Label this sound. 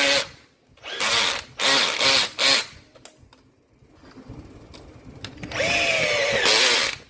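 power tool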